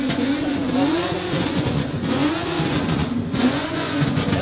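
Car engine being revved over and over, its pitch climbing and dropping about once a second, with other engines running underneath.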